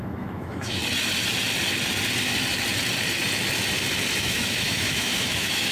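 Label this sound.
water spray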